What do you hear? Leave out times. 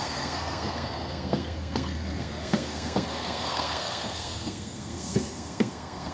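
Diesel multiple-unit passenger train passing at close range, with a steady low engine hum and its wheels clacking irregularly over the rail joints.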